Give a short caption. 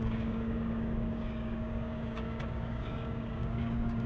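John Deere 6190R tractor's six-cylinder diesel engine running while ploughing.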